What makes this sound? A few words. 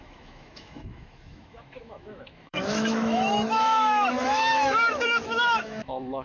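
car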